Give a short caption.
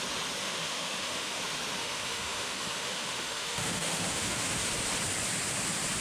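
Waterfall pouring into a rock pool.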